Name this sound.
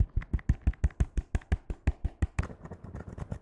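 eyeshadow scraping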